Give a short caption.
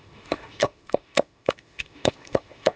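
Wooden pestle pounding cooked tomato in a wooden mortar.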